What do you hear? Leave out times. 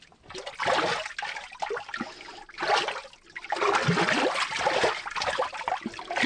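Hands splashing and sloshing through shallow muddy water while groping for fish, in irregular loud bursts.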